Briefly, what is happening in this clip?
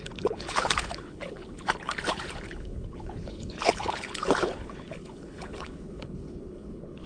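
A speckled trout on a rope stringer being handled and let into the water beside the boat.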